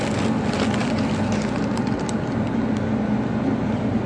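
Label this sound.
plastic bag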